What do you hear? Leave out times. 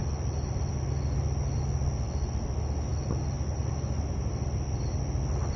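Crickets chirping in a steady, evenly pulsing chorus over a constant low hum.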